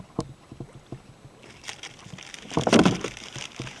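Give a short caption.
Light knocks of gear being handled on a kayak.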